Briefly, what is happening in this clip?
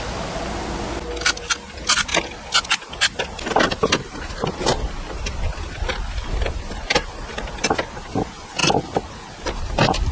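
Irregular light clicks and taps, with a few louder knocks, from hand work inside an electrical breaker panel as breakers and circuit wires are moved.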